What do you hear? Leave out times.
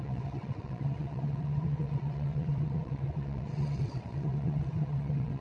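Steady low machinery hum aboard a ship under way, unchanging throughout.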